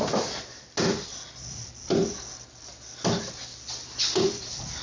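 A series of thuds with rustling, about one a second: someone moving quickly around a small room and handling things.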